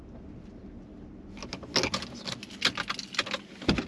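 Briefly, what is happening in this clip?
Steady low engine and road rumble heard inside a Ford pickup's cab while driving.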